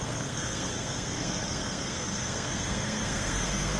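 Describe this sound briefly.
Vehicle engines idling.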